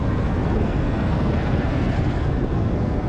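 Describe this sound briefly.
Steady wind rumble on the microphone mixed with road and tyre noise from a car driving at speed.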